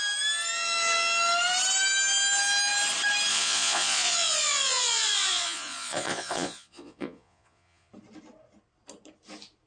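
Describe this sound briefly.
Table saw cutting a slot in a plywood strip.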